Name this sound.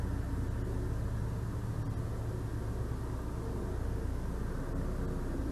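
rumble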